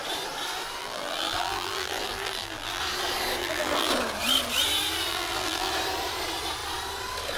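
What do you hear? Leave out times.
Electric RC cars racing around a concrete skatepark bowl, their motors whining in pitch sweeps that rise and fall over and over as they speed up, pass and turn.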